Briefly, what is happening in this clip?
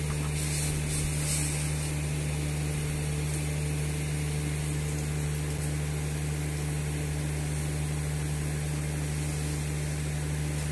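Steady low hum of a running machine motor or engine, even and unchanging throughout.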